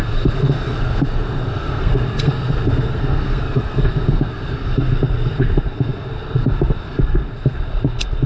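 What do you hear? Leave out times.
Wind buffeting the microphone during a bikejoring ride, a steady low rumble broken by frequent irregular knocks and rattles.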